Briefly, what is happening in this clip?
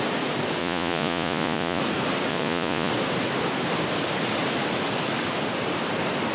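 Ocean surf breaking on rocks: a continuous rushing wash of water that swells and eases slowly.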